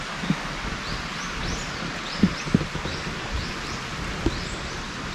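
Birds giving repeated short, high, rising chirps over a steady background hiss, with a few low thuds of footsteps on the suspension bridge's wooden deck.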